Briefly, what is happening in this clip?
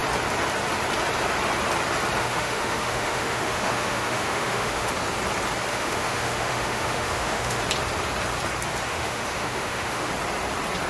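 Heavy rain pouring steadily onto patio pavers and lawn: a dense, even hiss of drops.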